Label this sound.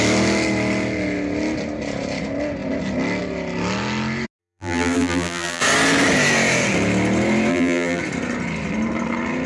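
race car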